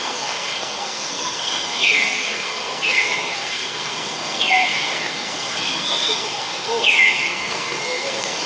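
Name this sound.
animal call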